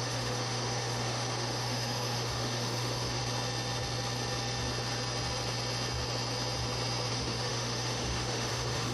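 Steady low electrical hum with a faint even hiss, the recording's background noise; no other sound stands out.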